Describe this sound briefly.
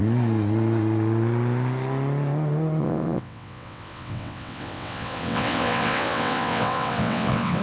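Rally car engines revving hard and dropping back through tight bends and gear changes, one car after another, with tyre squeal.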